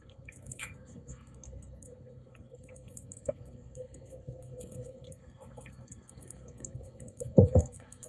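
Garlic butter sauce simmering in a pan with faint, scattered crackles and pops, stirred with a silicone spatula at first. Two loud knocks come close together about seven and a half seconds in.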